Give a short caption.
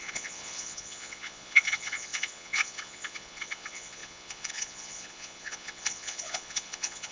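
Light metallic clicks and taps of a folding Allen-wrench set turning the bolts of a band blade sharpener's cover shield.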